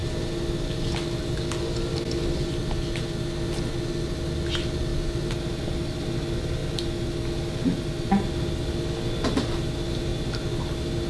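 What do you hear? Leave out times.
Steady mechanical hum in a small room, with scattered faint clicks and taps as blood-draw supplies are handled at the arm.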